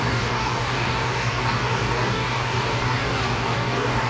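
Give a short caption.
Steady flight-deck noise of a jet in cruise at high altitude: an even rush of airflow and air-conditioning hiss over a constant low hum.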